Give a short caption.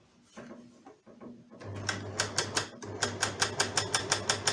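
Overlock (serger) sewing machine: a few clicks and fabric rustles as the work is handled.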